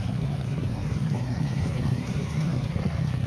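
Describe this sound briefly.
A Craig Cat's outboard motor running at a steady cruising speed, with wind and rushing water.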